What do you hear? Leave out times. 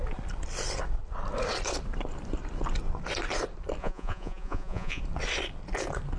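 Close-miked mouth sounds of a person eating ripe mango.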